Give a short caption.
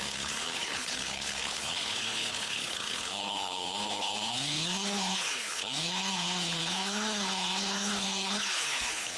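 Two-stroke chainsaw running and cutting into log rafters, its engine revved up and down repeatedly.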